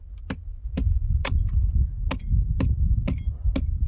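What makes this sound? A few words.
hammer on concrete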